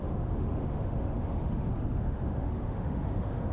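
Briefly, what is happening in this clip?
An emergency vehicle's siren wailing over steady road and wind noise from a moving car.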